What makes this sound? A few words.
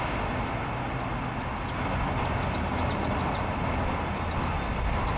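wind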